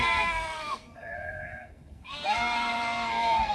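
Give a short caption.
A flock of sheep and goats bleating, many overlapping quavering calls one after another.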